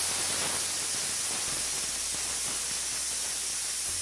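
Aluminium Premier pressure cooker giving its first whistle: a loud, steady hiss of steam escaping under the weighted vent valve, the sign that the cooker has come up to pressure.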